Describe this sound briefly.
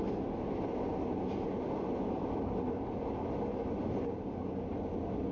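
Running noise inside an E217 series electric train: a steady rumble of wheels on rail with scattered rail-joint clicks.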